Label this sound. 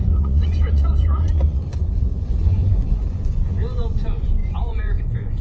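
car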